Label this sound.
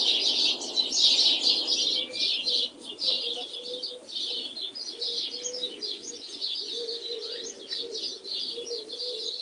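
birds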